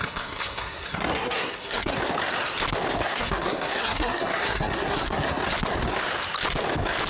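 Magazine-fed semi-automatic shotgun firing a rapid string of shots, about two a second.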